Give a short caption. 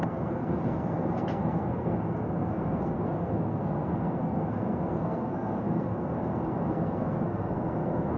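Steady in-flight cabin noise of an Airbus A380 heard from a window seat over the wing: the rush of airflow and the hum of its Rolls-Royce Trent 900 engines, with a few faint clicks.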